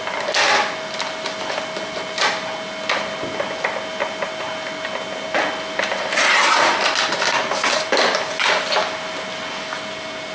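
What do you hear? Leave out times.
Paper trimmer and black card stock being handled: scattered clicks and taps.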